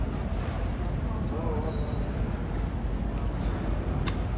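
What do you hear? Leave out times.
Steady low noise of a busy fish-market floor with indistinct background voices.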